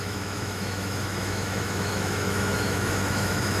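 Outdoor air-conditioning unit running: a steady low hum under an even fan whoosh.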